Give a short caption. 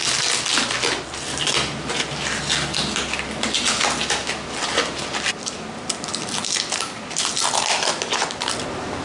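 Masking tape being peeled off freshly painted engine casings and crumpled by gloved hands.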